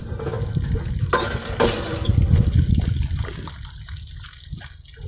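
Water sloshing and splashing in a hand pump's concrete basin as a water buffalo drinks from it, with two knocks about a second and a half and one and a half seconds in. The water sound fades toward the end.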